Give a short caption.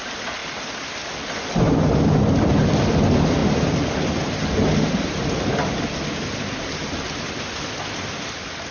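Steady rain falling.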